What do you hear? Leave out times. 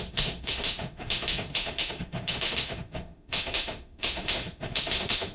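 1942 Royal Companion manual typewriter being typed on.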